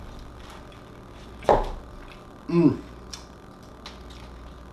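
A man chewing a mouthful of soft cookie with faint mouth clicks. He makes two short hums of enjoyment about two and three seconds in, the second falling in pitch.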